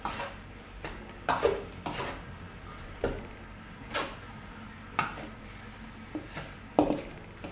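Metal spatula scraping and knocking against a steel wok while stir-frying rice, about a dozen irregular strokes roughly once a second.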